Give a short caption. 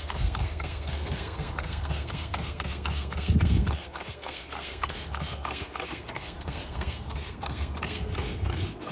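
Rapid, repeated rubbing strokes of a rag scrubbing driveway sealer off vinyl garage-door trim.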